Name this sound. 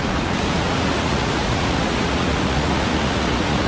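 river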